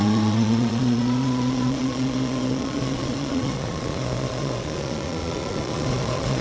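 Yamaha YXZ1000R side-by-side's three-cylinder engine under way. The revs dip at the start, then climb steadily for about four seconds as the machine accelerates, and then hold steady.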